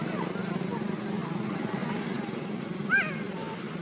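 A macaque gives a short, high squeak that rises and falls in pitch about three seconds in, after a few fainter squeaks near the start, over a steady low background rumble.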